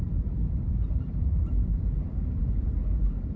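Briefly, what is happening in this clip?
Steady low rumble of a car driving: road and engine noise, with a few faint clicks.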